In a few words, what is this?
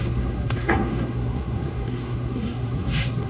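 clothing rustle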